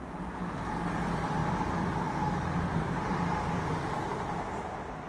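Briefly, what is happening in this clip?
East Midlands Trains Class 222 Meridian diesel multiple unit passing through the station at speed without stopping.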